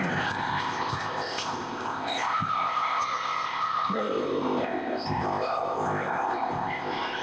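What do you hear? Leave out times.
Basketball game sound in a gymnasium: the ball bouncing on the hardwood floor amid raised, echoing voices of players and spectators, with repeated held calls through the hall.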